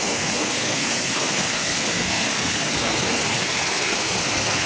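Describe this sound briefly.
Whitewater of a river cascade pouring over rocks and a small dam weir.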